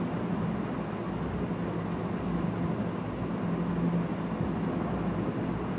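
Steady background noise with a low hum and no distinct events.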